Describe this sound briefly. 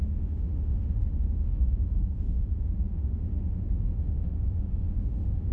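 Steady low rumble of a vehicle driving on a gravel road, heard from inside the cabin: engine and tyre noise.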